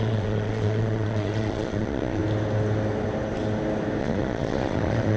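Steady low machinery hum, such as ventilation fans or plant running in a tunnel construction site, a constant drone with an even stack of overtones and no change in pitch. A few faint ticks sound over it.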